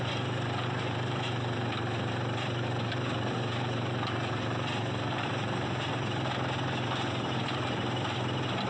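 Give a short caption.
Tractor engine running steadily as it pulls a New Holland small square baler that is baling hay, with the baler's mechanism working and the engine of a following ATV close by. A constant low hum under an even mechanical rattle.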